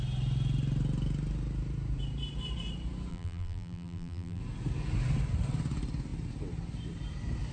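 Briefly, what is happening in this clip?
Cabin sound of a Maruti Suzuki A-Star's small three-cylinder petrol engine and road noise while driving in city traffic, a steady low rumble, with voices talking over it.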